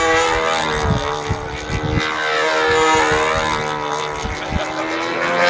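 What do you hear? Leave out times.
Control-line stunt model aeroplane in aerobatic flight: its small engine and propeller run steadily.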